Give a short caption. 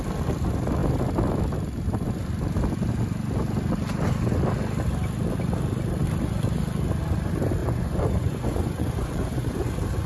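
Motorcycle engine running steadily during a ride, with wind buffeting the microphone and frequent rattles and knocks from a rough, broken road.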